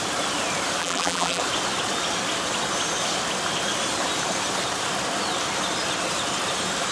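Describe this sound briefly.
Small creek flowing steadily over a fallen log, its water running in an even rush.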